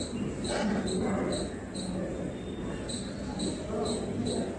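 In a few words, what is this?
cricket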